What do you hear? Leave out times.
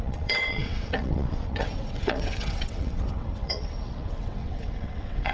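A heavy diesel engine runs steadily underneath, while steel rigging gear (shackles, a snatch block and winch wire rope) clanks and clinks as it is handled.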